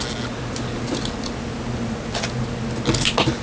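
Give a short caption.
Hands handling a wooden board, a tape measure and leather: scattered clicks, taps and scrapes over a faint steady hum.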